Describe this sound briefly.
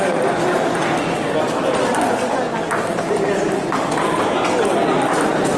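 Table tennis balls clicking off bats and tables in quick irregular succession, several rallies going on at once, over background voices.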